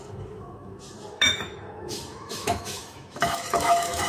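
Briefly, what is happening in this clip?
Black peppercorns rattling and rolling in a dry, hot nonstick pan as they are stirred for dry-roasting.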